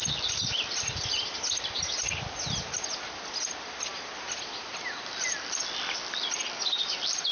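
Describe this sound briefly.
Eurasian hoopoe nestlings calling from a tree-hole nest.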